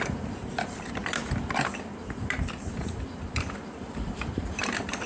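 Broken unglazed clay pots clinking and scraping against one another as a hand rummages through a pile of them: a string of separate light clinks, with several close together near the end.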